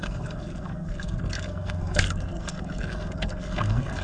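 Outrigger boat's engine running steadily at low revs, a constant low drone, with small splashes of water against the hull.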